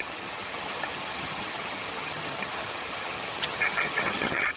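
Steady faint hiss of ambience, then from about three and a half seconds in a quick run of short scuffing, crunching steps on debris.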